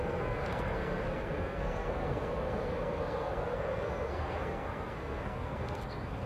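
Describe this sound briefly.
Jet noise of a Boeing KC-135R Stratotanker's four CFM F108 turbofans as it climbs away, a steady rumble that slowly fades.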